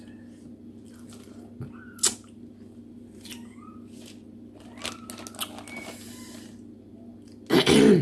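Shrimp being peeled by hand over a plastic bag: scattered small clicks, crackles and crinkles of shell and plastic, with a steady low hum under them. Near the end there is a short, loud voice-like sound.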